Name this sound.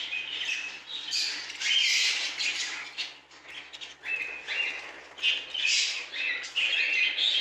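budgerigar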